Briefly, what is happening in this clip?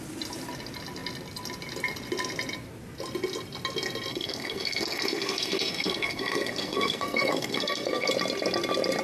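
Just-boiled water poured from an electric kettle into a glass bottle.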